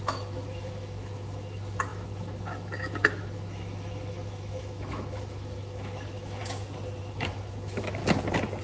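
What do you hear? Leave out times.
Kitchen handling sounds: a few sharp clicks.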